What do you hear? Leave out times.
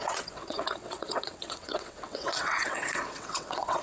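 Close-miked sounds of a person eating rice and curry by hand: wet chewing, biting and lip smacks.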